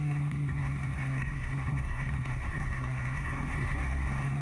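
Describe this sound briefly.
Racing kart engine at speed on track, heard from on board. Its pitch climbs and sags as the kart speeds up and slows through the corners, with a few sudden jumps in pitch.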